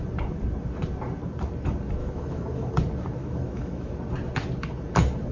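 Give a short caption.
Hands working seasoning into raw chicken breasts in a clear plastic tub.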